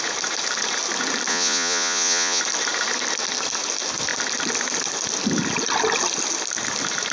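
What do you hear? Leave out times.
Underwater sound picked up by a camera submerged in the sea.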